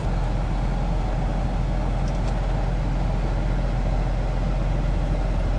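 Kenworth T680 semi truck's diesel engine running steadily, heard from inside the cab as the truck moves slowly. It is a deep, even low rumble, and the lowest part of it grows slightly louder just after the start.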